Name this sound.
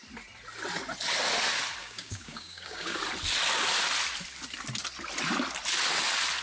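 water splashing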